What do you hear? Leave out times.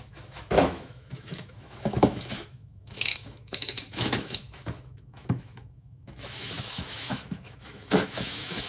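Cardboard boxes being handled and opened on a tabletop: scraping and rubbing of cardboard with frequent knocks and thuds.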